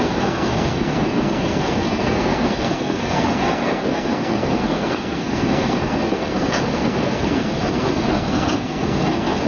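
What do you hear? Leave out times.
Empty open-top coal hopper cars rolling past close by: a loud, steady rumble of steel wheels on rail, with scattered clicks and clatter from the wheels and cars.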